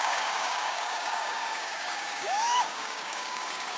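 Studio audience applauding, strongest at first and easing slightly, with a single rising-and-falling whoop from one voice about two and a half seconds in.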